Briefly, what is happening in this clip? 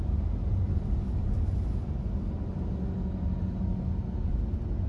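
Mercedes-Benz Tourismo coach under way, heard from inside the passenger cabin.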